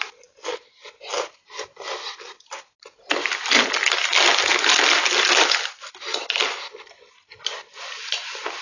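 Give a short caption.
A clear plastic wrapper crinkling and rustling under a hand, with many fine crackles.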